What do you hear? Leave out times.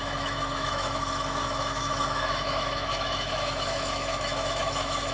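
Landini 65 Blizzard tractor engine running steadily under load while towing a Brillion pulverizer roller over the seedbed.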